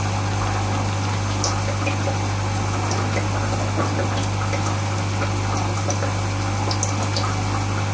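Aquarium filter pump running: a steady low electrical hum under a soft trickle of moving water, with scattered faint drips and ticks.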